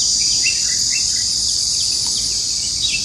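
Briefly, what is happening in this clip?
Steady high-pitched drone of an insect chorus (crickets or cicadas), with many short, high chirping calls scattered over it and a low rumble underneath.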